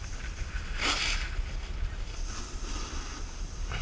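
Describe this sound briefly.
Snowboard sliding and carving on packed snow, with wind rumbling on the microphone.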